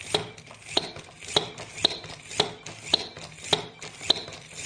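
A motor-driven toy squeaky hammer on a small antweight combat robot's arm, hammering the tabletop over and over at about two hits a second, each hit with a short high squeak.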